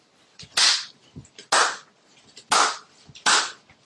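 One person clapping hands, four sharp single claps about a second apart.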